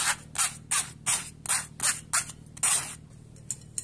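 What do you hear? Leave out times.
A metal spoon scraping and knocking against a fine wire-mesh strainer as boiled potatoes are pressed through it into a glass bowl.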